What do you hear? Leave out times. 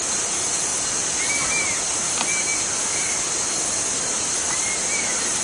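Forest ambience: a steady high-pitched insect drone.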